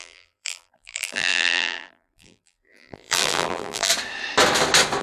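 Round metal dryer heater pan being handled and flipped over on the dryer's top: a brief scrape about a second in, then a loud bang a little after three seconds and several more clanks as the metal knocks against the top.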